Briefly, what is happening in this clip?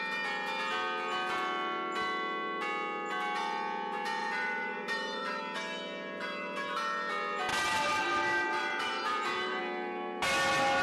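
Church bells played by hand from a lever keyboard, in a bell concert: quick successive strikes of several tuned bells at different pitches, ringing over one another.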